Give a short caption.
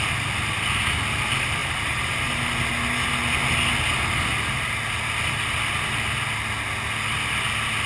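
Mini jet boat running at speed, heard from on board: a steady rush of water with the engine note rising and falling several times.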